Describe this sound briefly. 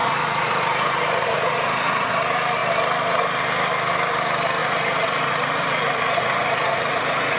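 Petrol power weeder (mini power tiller) engine running steadily under load, with its rotary tines churning through dry, clumpy soil.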